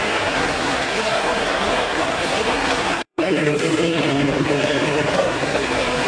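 Steady, echoing background noise of an indoor diving pool: water and the hum of people in a hard-walled hall. The sound cuts out for a moment a little after three seconds, then a sustained voice rises over the din for about two seconds.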